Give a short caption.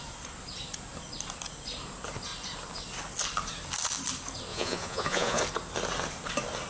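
Close-up eating sounds: chewing and crunching mouthfuls of fried rice and fried chicken, with scattered clicks of a spoon against the plate.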